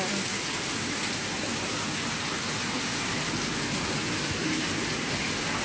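Steady rushing hiss of falling water.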